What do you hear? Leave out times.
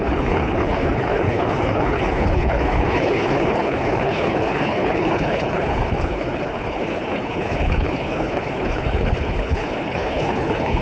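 Shallow water washing steadily over sand at the shoreline, with small surf breaking; occasional low rumbles come and go throughout.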